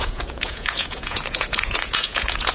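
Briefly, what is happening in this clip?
Clear plastic snack wrapper crinkling and crackling as it is torn open by hand, in a quick run of irregular crackles.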